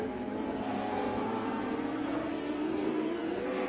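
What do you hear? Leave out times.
A pack of dwarf race cars running on a dirt oval, their motorcycle engines revving, several at once rising and falling in pitch as they accelerate off the turns and lift again.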